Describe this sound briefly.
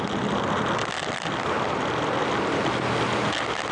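Bicycle rolling along a paved sidewalk, heard from the saddle: a steady rush of tyre and wind noise with frequent small rattles and knocks over the paving. Road traffic and car engines run alongside.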